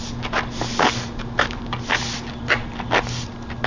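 Straw broom sweeping asphalt: short, brisk scratchy strokes, about two a second.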